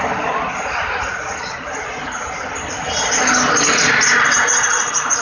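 Rapid high-pitched chirping, densest in the second half, over a rise and fall of background noise.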